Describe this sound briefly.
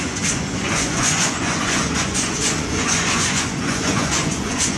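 Freight train of open-top wagons rolling past close by: a steady rumble and clickety-clack of wheels over rail joints, with a constant high hiss from the wheels on the rails.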